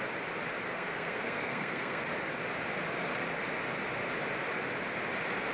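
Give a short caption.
Heavy tropical downpour: a steady, unbroken hiss of rain pouring onto the ground, puddles and leaves.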